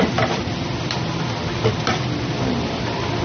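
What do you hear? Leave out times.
Metal spatulas clanking and scraping against a large steel wok while pad thai noodles are stir-fried.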